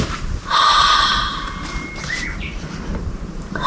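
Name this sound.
sigh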